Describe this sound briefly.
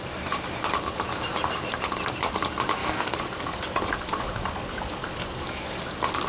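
Belgian Tervuren shepherd dogs licking quark out of plastic bowls: faint, wet smacking with many small irregular clicks.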